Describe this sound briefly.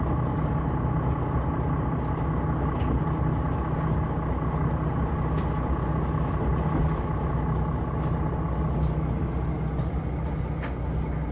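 KiHa 110 series diesel railcar running, heard from inside the passenger car: a steady low rumble of engine and wheels on the rails.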